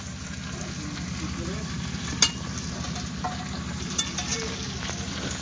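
Chicken pieces sizzling in a steel wok while a metal spatula stirs and scrapes them, with scattered clicks of the spatula on the pan and one sharp knock about two and a half seconds in; the meat is at the kosha stage, being dry-sautéed with spices. The sound cuts off just before the end.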